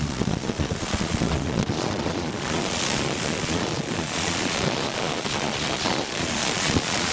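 Whitewater rapids of the Skjálfandafljót river below Goðafoss rushing steadily through a rocky gorge, with wind buffeting the microphone as a fluctuating low rumble.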